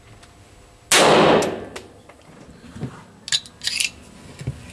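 A single pistol shot about a second in, its echo dying away over most of a second, followed by a few light clicks.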